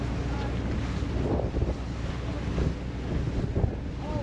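Steady wind buffeting the microphone on the deck of a wooden schooner under sail, with the wash of the sea along the hull beneath it.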